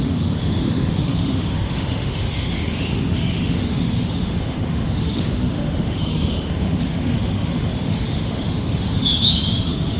Ermelo, Nederland - Near the Ermelose heide
Random recording in a small forest near Ermelo.
Internal mics of a Zoom H2.